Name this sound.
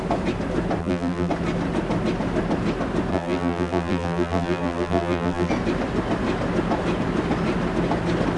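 machine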